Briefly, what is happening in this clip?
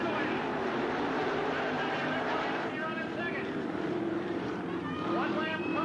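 A pack of winged sprint cars with V8 engines racing on a dirt oval. The engine pitch rises and falls as the cars go on and off the throttle through the turns.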